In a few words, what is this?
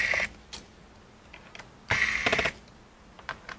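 electric screwdriver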